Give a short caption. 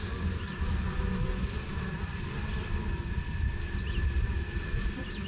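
Honeybees buzzing faintly around a hive entrance over a low, uneven rumble.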